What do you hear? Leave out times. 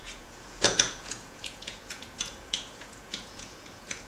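A spatula scraping and stirring thick cream in a glass bowl.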